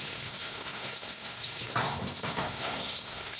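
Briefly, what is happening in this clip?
Masala-coated bangda (Indian mackerel) shallow-frying in hot oil in a kadai: a continuous sizzle.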